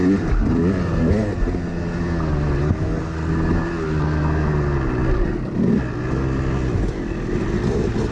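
Yamaha YZ dirt bike engine revving up and easing off again and again with the throttle, heard from on board the bike.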